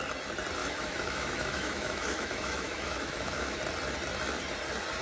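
Electric hand mixer running steadily, its beaters creaming cream cheese in a metal bowl.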